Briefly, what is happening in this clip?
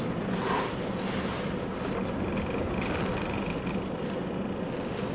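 Car driving slowly, heard from inside the cabin: the engine and tyres run steadily.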